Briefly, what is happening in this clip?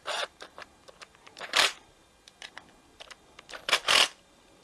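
Cordless electric screwdriver with a socket bit running in short bursts, about five of them, as it drives home the screws of a small plastic carburetor's cover, the last two close together.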